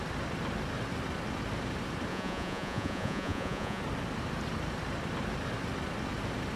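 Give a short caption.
Steady road traffic noise from a city street, an even wash of vehicle sound with no breaks or single standout events.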